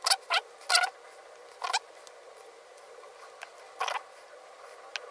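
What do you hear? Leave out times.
Short scrapes and rustles of a white two-core mains cable and a black plastic plug body being handled and fitted together by hand, about six separate scratchy bursts over a faint steady hum.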